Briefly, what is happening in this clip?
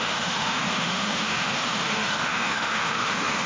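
Gas heating torch burning steadily with a hissing flame, played against a cast iron brake drum to preheat it for welding with nickel-iron rod.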